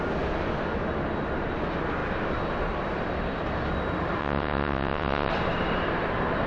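Jet engines of a landing Boeing 777-200ER airliner: a steady rushing noise that grows slightly louder over the last couple of seconds as it touches down and rolls out.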